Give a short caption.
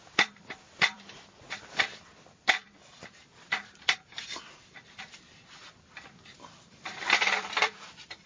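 A roll-up slatted camp table being unpacked and set up: its slats and frame clatter and clink in short bursts with many sharp clicks, along with rustling of its carry bag.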